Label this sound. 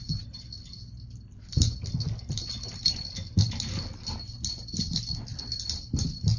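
dog tags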